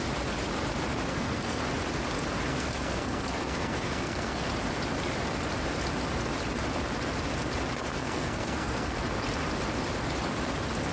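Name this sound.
rain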